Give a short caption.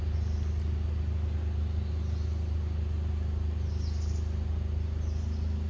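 Steady low droning hum, unchanging throughout, with a few faint high bird chirps.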